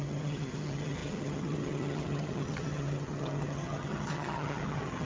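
Car engine and tyre noise heard from inside the cabin while driving: a steady low drone under a constant rush of road noise.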